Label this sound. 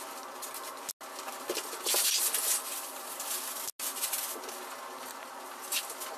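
plastic rustling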